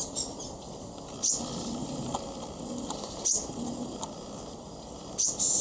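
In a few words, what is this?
bird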